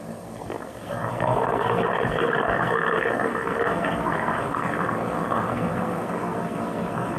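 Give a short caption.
Paramotor trike engine running at low throttle on the final approach, heard faintly with a steady hum.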